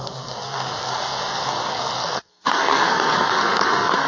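Audience applauding in a large hall, a dense patter of clapping that grows louder partway through. It is cut by a brief total dropout a little past the middle.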